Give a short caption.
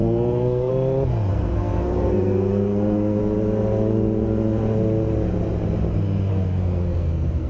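Kawasaki Z900's inline-four engine pulling as the bike accelerates.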